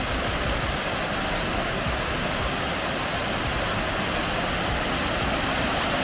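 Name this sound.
waterfall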